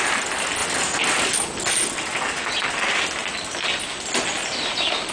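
Mountain bike tyres crunching over loose gravel, with one sharp clack about one and a half seconds in as the bike comes down from a bunny hop.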